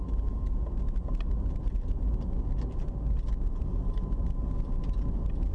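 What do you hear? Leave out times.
Road and engine noise of a car being driven, heard from inside the cabin: a steady low rumble.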